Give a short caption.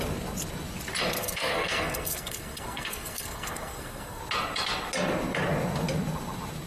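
Clicks and rattles of handling in a few short bunches as a warning sign is fixed to a wire mesh fence.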